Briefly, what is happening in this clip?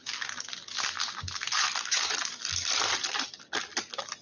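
A foil 2020 Bowman baseball card pack being torn open and crinkled by hand.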